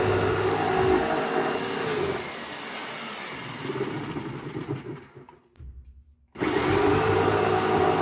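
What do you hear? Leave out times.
Black+Decker jigsaw cutting a poplar dowel.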